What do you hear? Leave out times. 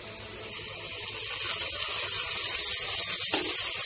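Sliced onions sizzling in hot oil in a clay pot.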